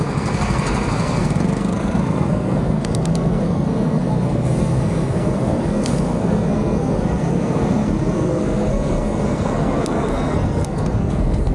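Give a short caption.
Steady city traffic noise from cars on a rain-wet road, heard from a bicycle riding among them, with a few short clicks scattered through.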